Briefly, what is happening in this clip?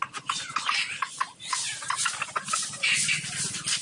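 Animal sounds: many quick, irregular clicks and ticks.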